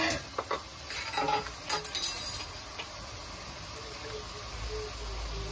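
Metal spoon stirring a pot of rice, vegetables and coconut milk, clinking and scraping against the pot. A few sharp clinks fall in the first two seconds or so, then the stirring goes quieter.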